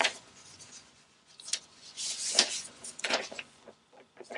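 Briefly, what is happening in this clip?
A few short rustles and light scrapes of something being handled.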